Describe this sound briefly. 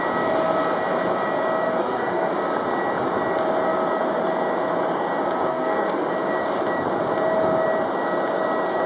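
Boeing 737-500's CFM56 turbofan engines at take-off thrust during the take-off roll and climb-out.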